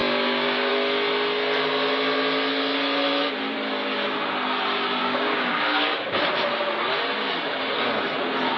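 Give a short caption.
In-car sound of a NASCAR Xfinity Series Toyota Supra's V8 engine running at speed, heard through the in-car camera microphone.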